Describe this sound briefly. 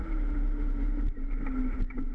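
Jeep Wrangler engine running at low revs while crawling off-road, picked up close by a bumper-mounted camera, with a deep rumble.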